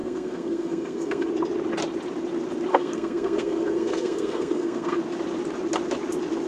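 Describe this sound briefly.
Storm noise inside a sailboat's cabin.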